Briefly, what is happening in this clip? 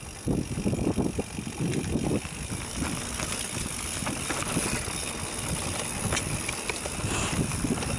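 Mountain bike riding down a dirt singletrack: tyres running over the dirt and the bike rattling over the bumps, a continuous rough noise with frequent small knocks.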